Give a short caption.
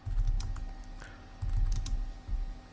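Typing on a computer keyboard: irregular key clicks with dull low thuds as keys are struck.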